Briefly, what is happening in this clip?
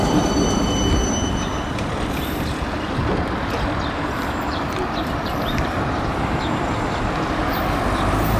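Electric tram running past close by on its street tracks: a steady rumble of wheels on rail.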